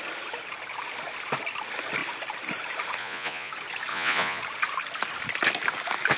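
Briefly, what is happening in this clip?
A creek running steadily, with scattered sharp snaps and crunches of twigs and brush underfoot while walking.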